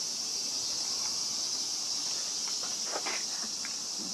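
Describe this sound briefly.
Insect chorus.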